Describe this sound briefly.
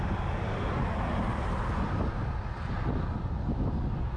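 Steady wind rumble on the microphone of a bicycle-mounted camera while riding along a road.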